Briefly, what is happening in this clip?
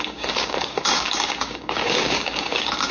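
Plastic bag of chocolate crinkling as it is handled and tipped to shake the chocolate into a glass bowl, in irregular bursts with short breaks.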